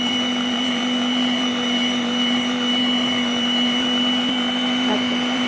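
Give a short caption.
Electric hand mixer running at a steady speed with an even motor hum, its beaters whipping egg whites and sugar into a foam.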